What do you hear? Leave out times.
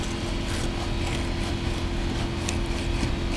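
Fillet knife skinning a bonnethead shark fillet on a plastic cleaning board: scattered light clicks and scrapes of the blade and the flesh against the board. Under it runs a steady low rumble.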